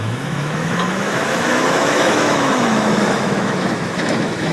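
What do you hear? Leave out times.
Truck engine revving up and down while driving in mud for traction.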